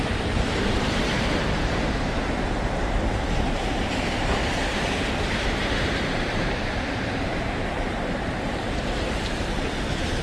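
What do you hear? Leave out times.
Steady hiss of rain falling, mixed with traffic on wet city streets.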